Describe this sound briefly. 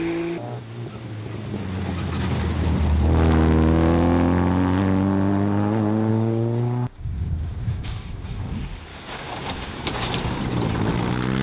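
Rally cars and side-by-side buggies passing one after another on a gravel stage, engines revving hard, their pitch climbing through the gears and dropping on lifts and shifts. Each pass is cut off abruptly and replaced by the next.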